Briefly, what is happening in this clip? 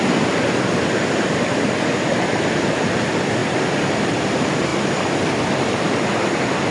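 Shallow river water running over and between boulders in small riffles: a steady rush of flowing water.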